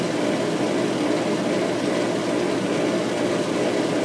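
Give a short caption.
Laser engraver running during an etching job: a steady mechanical whir with a hum of several steady tones.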